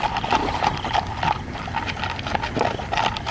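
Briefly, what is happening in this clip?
An American Staffordshire terrier eating dry kibble from a bowl: steady crunching and chewing with many irregular sharp clicks of teeth and kibble against the bowl.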